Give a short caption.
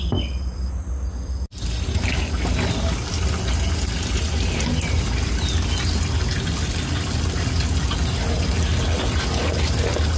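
Creamy buttermilk sauce with chicken bubbling and sizzling in a wok, with a metal spoon now and then knocking and scraping against the pan.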